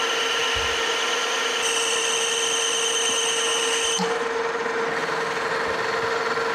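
Metal lathe turning a shaft while the cutting tool takes a deep roughing pass of about a hundred thousandths: a steady machine whine with cutting noise. A higher whine comes in about one and a half seconds in and cuts off with a click about three and a half seconds in.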